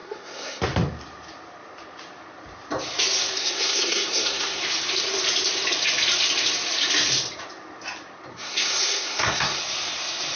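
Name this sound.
water tap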